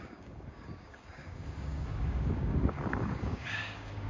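Wind buffeting the microphone of a handheld camera: an uneven low rumble that grows louder about halfway through.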